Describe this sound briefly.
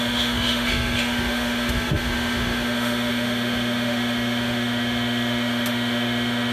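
Steady electrical hum, a low drone with many evenly spaced overtones, which the uploader blames on a broken generator.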